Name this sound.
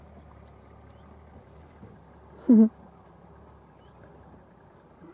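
insect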